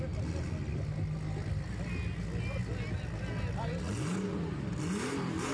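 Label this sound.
race car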